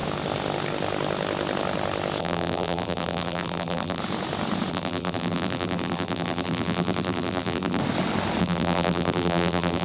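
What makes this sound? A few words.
helicopter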